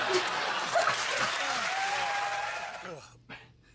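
A studio audience laughing and applauding, dying away about three seconds in.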